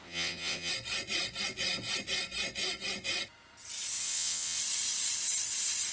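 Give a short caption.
A small metal lathe spinning a wooden workpiece with sandpaper pressed against it: a steady sanding hiss alternating with stretches of rapid rhythmic rubbing, over the lathe's hum.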